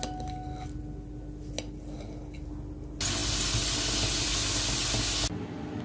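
A knife slicing banana against a glass bowl gives a couple of light clicks. Then pancakes sizzle in a hot frying pan for about two seconds, and the sizzle stops abruptly.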